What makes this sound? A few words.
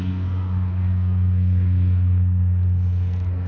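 engine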